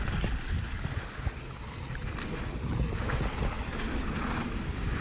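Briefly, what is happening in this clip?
Wind buffeting the microphone of a mountain-biker's action camera while riding a dirt trail. Under it run the rumble of knobby tyres on dirt and the bike's rattles and jolts over bumps.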